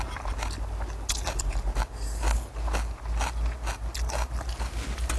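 Metal spoons and forks scraping and clicking against a cast-iron pot-lid griddle as food is scooped off it, with close-up chewing and a steady low rumble underneath.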